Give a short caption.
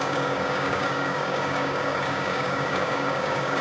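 A small motor-driven wood lathe runs steadily while a hand chisel scrapes and cuts a spinning wooden spindle.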